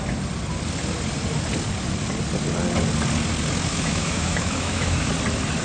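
ElectraFlyer-C electric light airplane taxiing with its propeller turning, heard as a steady low rumble with a hiss that grows a little louder about one and a half seconds in.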